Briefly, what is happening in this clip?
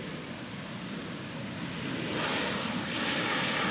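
Boeing 737-800's CFM56 jet engines at high power on the runway.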